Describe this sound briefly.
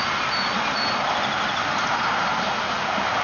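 Outdoor garden ambience.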